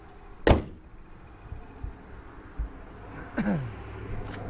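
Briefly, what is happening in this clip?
Hood of a 2003 Mercury Grand Marquis slammed shut.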